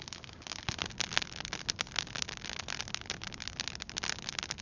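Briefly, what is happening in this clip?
Campfire of dry branches and brush crackling, with irregular sharp pops throughout.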